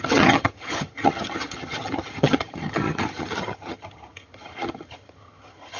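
Rustling, scraping and clicking handling noise close to a phone's microphone as it is moved about, loudest about half a second in and thinning out near the end.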